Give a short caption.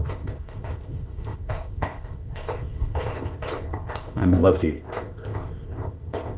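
Light plastic clicks, taps and rattles of hands working at a toy Stormtrooper helmet's battery compartment while it is opened to take AA-size batteries.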